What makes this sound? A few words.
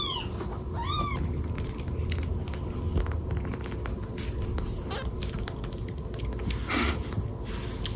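kitten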